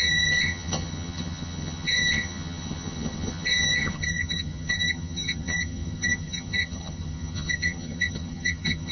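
A multimeter's continuity beeper sounding as the probe is touched across capacitors on the radio's circuit board, checking them for a short to ground. There are a few half-second beeps in the first four seconds, then a quick string of short chirps, about two or three a second.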